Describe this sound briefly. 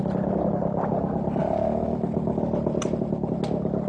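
Small outboard motor running at a steady pitch while the boat sits hung up on a log, with scattered knocks and scrapes from the hull.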